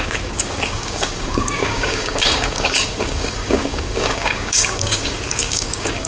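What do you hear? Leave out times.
Close-miked eating: a person chewing and biting mouthfuls of rice and meat curry eaten by hand, with wet mouth clicks and crunches at irregular intervals.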